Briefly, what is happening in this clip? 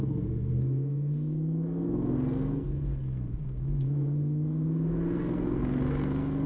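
2003 Ford Mustang SVT Cobra's supercharged 4.6-litre V8, heard from inside the cabin, pulling up through the gears of its manual gearbox. The engine note climbs several times, dropping at each shift.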